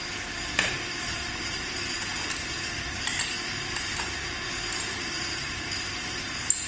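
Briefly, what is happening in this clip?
Metal clinks of a steel adjustable wrench on a scooter's hub-motor axle nut: a few scattered single clinks.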